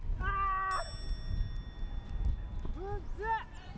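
A soccer ball struck hard on a powerful long-range shot, a sharp thump at the start, with a long cry from a player. About a second in comes a high ringing tone, and near the end two short rising-and-falling shouts.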